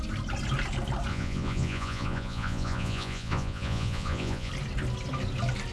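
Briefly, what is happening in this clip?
Kitchen tap running through a spray head onto leafy greens being rinsed by hand, water splashing into a stainless steel sink.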